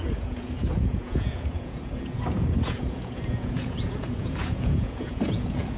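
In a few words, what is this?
footsteps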